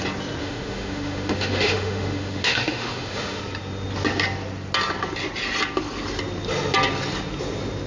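Metal spoon stirring chicken cooking in masala in an aluminium pot, scraping and knocking against the pot about six times at uneven intervals over a steady sizzle. A steady low hum runs underneath.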